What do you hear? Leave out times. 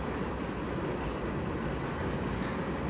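Freight train of tank cars and covered hoppers rolling past close by: a steady loud rumble of steel wheels on rail, with a running patter of clicks as the wheels cross rail joints.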